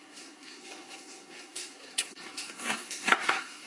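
Chef's knife cutting the rind off a fresh pineapple, a series of short crunching cuts that get louder in the last second and a half.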